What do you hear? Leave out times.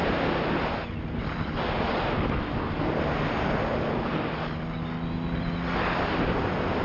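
Wind rushing over the microphone of a Yamaha R1 sport bike at speed, with its inline-four engine note coming through.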